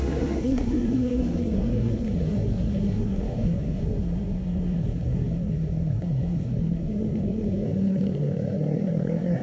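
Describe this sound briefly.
Yamaha R3's parallel-twin engine heard from the rider's seat while riding, its note repeatedly climbing and falling as the throttle opens and closes through the bends, with sharp breaks at the gear changes. A low wind rumble runs underneath.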